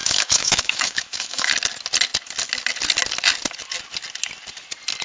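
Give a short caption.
Dense, irregular clicking, rustling and scraping of hands and panels handling a small refrigerator as it is worked into a plywood cabinet.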